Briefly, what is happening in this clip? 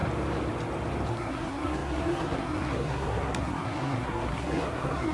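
A boat's engine running steadily: an unchanging low drone with a constant hum tone, over a haze of water noise.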